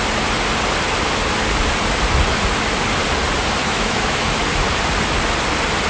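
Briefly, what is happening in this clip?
Water pouring over a tiered rock cascade into a pond: a steady splashing rush.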